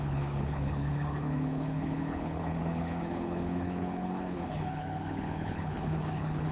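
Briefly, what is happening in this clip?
Fiat 131 Group 2 rally car's engine pulling hard at speed.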